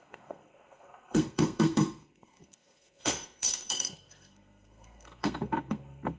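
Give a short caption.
Metal clinks and knocks of a wrench working a car door striker bolt during adjustment.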